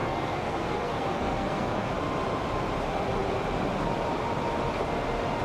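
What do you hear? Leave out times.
Steady rushing of river water, a loud, even noise with no break.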